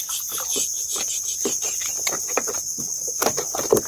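Steady high-pitched chirring of insects over scattered short clicks and rustles from handling gear on the boat. The sharpest click comes near the end.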